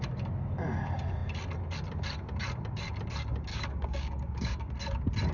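Hand ratchet and socket clicking in short back-and-forth strokes as an alternator mounting bolt is backed out. The clicks settle into about three a second from about one and a half seconds in, over a low steady rumble.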